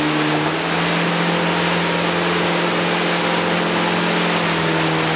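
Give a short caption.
Motorboat engine running under way, a steady hum under the rush of water and wind.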